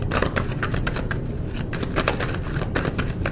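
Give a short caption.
Tarot cards being shuffled by hand: a rapid, irregular run of soft papery clicks and riffles.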